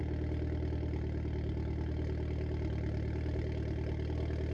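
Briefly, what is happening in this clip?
Mitsubishi Lancer Evolution X's turbocharged 2.0-litre four-cylinder cold-started through a Tomei Expreme Ti titanium exhaust. After a few faint clicks.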